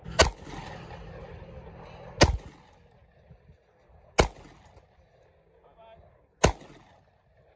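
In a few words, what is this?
handgun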